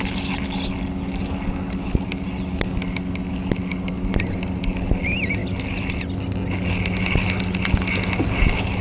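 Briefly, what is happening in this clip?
Steady low hum of a small boat motor.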